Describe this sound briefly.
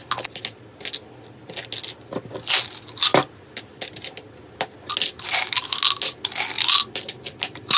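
Close handling sounds of a plastic pill organizer being filled: irregular clicks and rattles of capsules pressed out of foil blister packs and dropped into the compartments, and plastic lids snapping. There are a few longer stretches of foil or packet crinkling.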